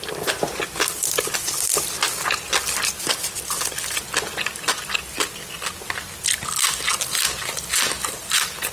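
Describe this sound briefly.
A person chewing and biting into spicy papaya salad with raw shrimp.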